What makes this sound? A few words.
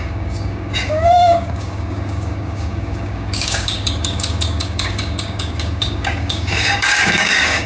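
monkey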